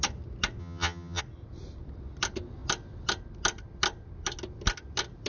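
Sharp clicks from a hand tool worked at a bolt hole of an engine's alternator mounting bracket: a run at two to three a second, a pause of about a second, then a faster run at about four a second.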